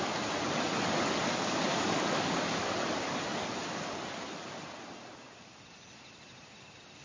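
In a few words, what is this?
stream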